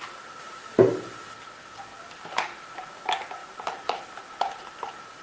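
Scattered light clicks and taps of paint-pouring tools, plastic cups and squeeze bottles being handled, with one louder thump about a second in, over a faint steady high-pitched tone.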